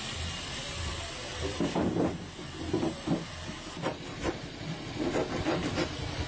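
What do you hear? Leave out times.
Hand work on wooden acoustic guitar bodies.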